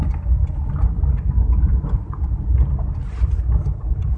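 Car moving along a road, heard from inside the cabin: a steady low engine and road rumble. Near the end, fingers handle and rub the phone close to the microphone.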